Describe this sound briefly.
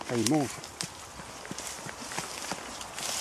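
Steps of a horse and a person moving through woodland undergrowth, with twigs and branches crackling and snapping in quick, irregular clicks over a rustle of leaves.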